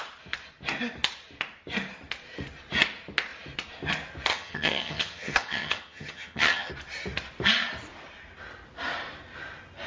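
Quick, uneven footfalls on a carpeted floor from running in place with high knees, with heavy breathing and grunts from the exercising men.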